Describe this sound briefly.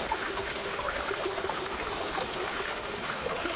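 Small creek running over rocks in a low cascade: a steady rush of water with many small splashes.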